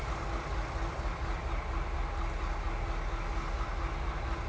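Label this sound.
engine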